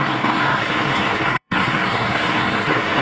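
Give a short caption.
Tractor-mounted borewell drilling rig running steadily, a constant loud machine hum mixed with water gushing out of the borehole around the drill pipe.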